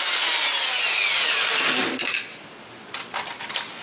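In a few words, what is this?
electric drill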